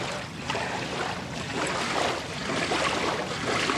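River water lapping and splashing at the shoreline in an irregular wash, with some wind.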